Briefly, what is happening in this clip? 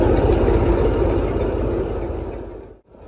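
Truck engine running steadily with a low rumble.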